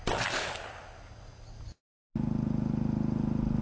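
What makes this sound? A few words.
pistol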